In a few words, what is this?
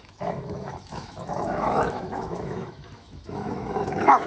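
dog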